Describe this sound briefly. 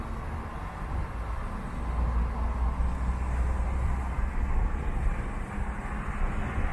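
Car driving on a wet city road.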